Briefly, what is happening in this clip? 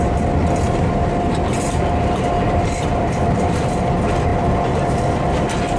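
Diesel-hauled passenger train passing close by at low speed.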